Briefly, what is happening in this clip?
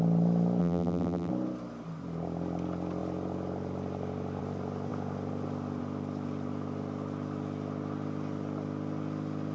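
Ford Focus ST's exhaust through a Cobb aftermarket exhaust, picked up close behind the tailpipe. The engine revs up and falls back several times.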